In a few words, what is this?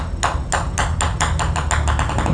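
ping pong ball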